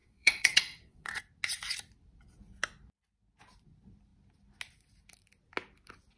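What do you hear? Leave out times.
Plastic makeup cases handled close up, with sharp clicks of cases and lids, and long bouts of fine scratching as a metal pick digs pressed eyeshadow out of its pan.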